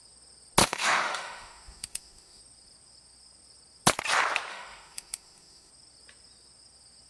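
Two shots from a handheld revolver, about three seconds apart, each with a long trailing echo and followed about a second later by a pair of light clicks. A steady high insect buzz runs underneath.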